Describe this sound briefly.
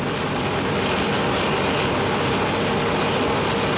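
Wirtgen W 100 Fi cold milling machine at work: its diesel engine running under load while the milling drum grinds up asphalt and the conveyor throws out the millings. It is a loud, steady mechanical din with a constant hum, dipping briefly a few times.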